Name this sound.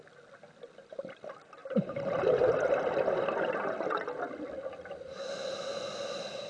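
scuba regulator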